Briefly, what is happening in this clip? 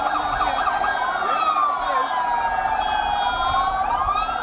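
Sirens of several emergency vehicles in a slow-moving convoy, wailing together. Their rising and falling sweeps overlap out of step, over a steady droning tone.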